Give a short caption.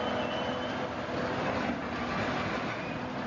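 Caterpillar 374F UHD demolition excavator working: its diesel engine and hydraulics run with a steady drone while its attachment breaks down concrete. Crunching and scattered knocks of rubble falling ride over the top.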